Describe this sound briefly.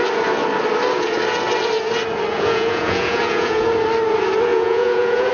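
A field of 600cc outlaw micro sprint cars racing, their motorcycle engines held at high revs in a loud, continuous drone whose pitch wavers up and down as the cars lap.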